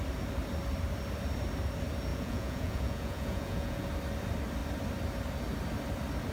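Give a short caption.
Steady loud noise inside a C-130H Hercules cargo hold in flight with the rear ramp and cargo door open: the four Allison T56 turboprops running, mixed with air rushing past the open ramp. A steady whine-like tone runs through the noise.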